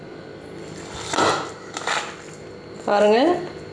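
A metal spoon knocking against a steel mixing bowl while tossing spice-coated cauliflower florets: one sharp clack with a brief ring about one and a half seconds in, then a couple of lighter clinks.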